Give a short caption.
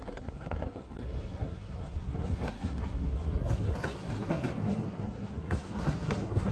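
Indian Railways passenger coach running on the rails, heard from the open doorway.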